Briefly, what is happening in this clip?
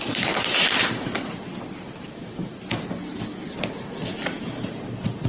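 Paper rustling and crinkling as fingers fold and press the edges of a paper cover over a cardboard board.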